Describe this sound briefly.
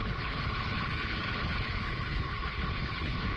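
Zipline trolley pulleys running fast along the steel cable, making a steady high whine, over heavy wind buffeting the microphone.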